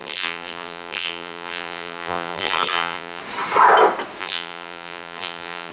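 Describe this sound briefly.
Tableware being handled on a counter.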